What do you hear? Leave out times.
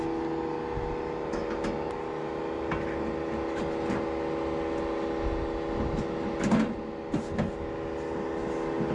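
Scattered knocks and clatter of handling.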